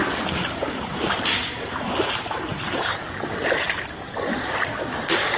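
Footsteps wading through shallow floodwater: a splash and slosh with each stride, several in a row, over a steady hiss.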